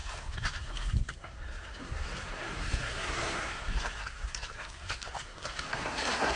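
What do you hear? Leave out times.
Wind buffeting the microphone with a low rumble over the wash of small waves on the shore.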